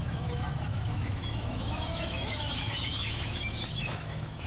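Birds chirping in scattered short calls, busiest in the middle, over a steady low outdoor rumble.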